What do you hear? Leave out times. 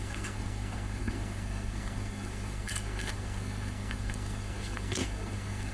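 A few light clicks and taps as a small LCD panel and its flex ribbon cable are handled and pressed into place on a circuit board.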